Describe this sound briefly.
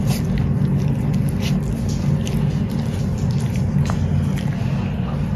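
A cat licking a puppy's fur and ear close up: scattered wet licking clicks over a steady low rumble.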